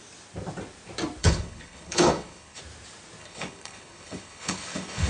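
A few knocks and clunks in a small room, the loudest about two seconds in, followed by lighter ticks and a short scuffling noise near the end.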